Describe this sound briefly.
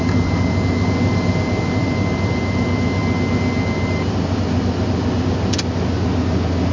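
GM 2500 pickup's engine just after starting, idling steadily on its cold-start high idle at about 1000 rpm.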